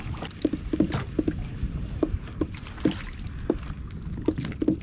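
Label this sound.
kayak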